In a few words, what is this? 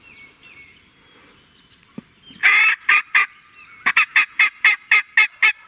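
wild turkey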